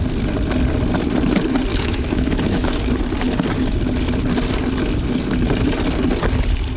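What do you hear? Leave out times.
Wind rushing over the microphone and knobby tyres rolling over dirt and dry leaves as a mountain bike descends singletrack, with a steady low hum and scattered clicks and rattles from the bike.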